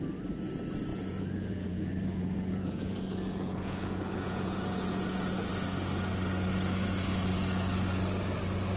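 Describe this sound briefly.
Kubota rice combine harvester's diesel engine running steadily under load with a low hum while it cuts the crop.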